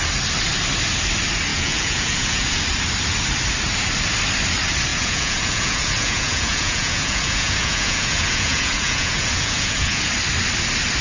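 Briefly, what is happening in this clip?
Waterfall roaring steadily: an even, unbroken rush of falling water.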